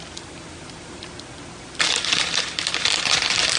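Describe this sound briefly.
Crinkling of a plastic bag of dried seaweed flakes as it is handled and shaken out over a bowl of rice.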